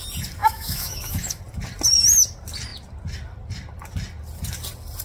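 A hawk flying straight up to a falconer's glove, with soft wingbeats, and a high, wavering bird call about two seconds in, the loudest sound, after a shorter call about half a second in.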